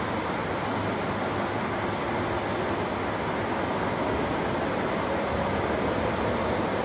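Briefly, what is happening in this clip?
Steady running noise of a KiHa 40 diesel railcar standing at the platform with its engine idling.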